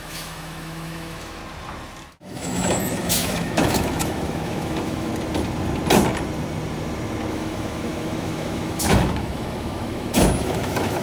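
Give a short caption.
Front-loading garbage truck running with a steady engine and hydraulic hum, with bangs and clanks as trash tips from its raised front carry can.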